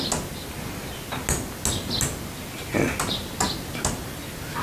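Relays of a 12 V 4-channel Bluetooth relay module clicking as they switch from taps in a phone app: about seven short, sharp clicks, several in quick runs of three.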